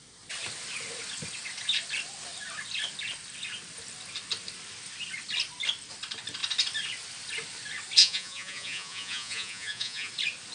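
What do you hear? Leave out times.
Hot oil sizzling and crackling in a frying pan around potato fries in their final fry as they are lifted out with a wire skimmer, a dense run of short sharp crackles.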